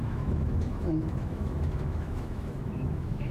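Hiss-Craft modernized traction elevator car travelling between floors: a steady low hum and rumble of the ride heard inside the car, with a short tone about half a second in.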